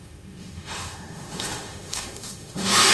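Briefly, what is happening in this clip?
Pearl beads and clear beading line being worked by hand: soft rustling and rubbing in several short swells.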